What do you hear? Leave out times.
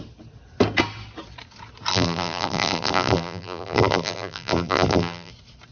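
Clutch plates from a Ford 4R70W transmission's direct drum clinking and clicking against each other and the drum as they are lifted out and handled. The plates are coned steels and frictions that spring up out of the drum.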